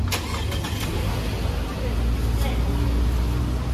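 Steady low rumble of a motor vehicle engine running nearby, with faint indistinct voices and a single sharp click about a third of a second in.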